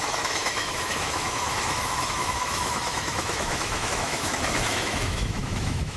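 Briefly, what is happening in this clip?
Freight train wagons rolling past at close range.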